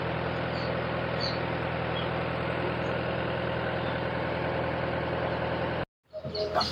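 Engine of a utility truck with a hydraulic aerial-lift bucket, idling steadily. It cuts off suddenly about five and a half seconds in.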